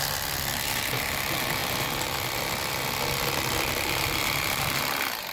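Corded electric fillet knife running as its reciprocating blade saws through a walleye: a steady motor buzz that grows a little louder in the second half and cuts off near the end.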